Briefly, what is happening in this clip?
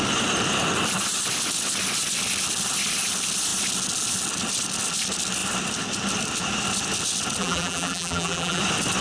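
Steady engine and road noise from a car driving along a wet dirt road.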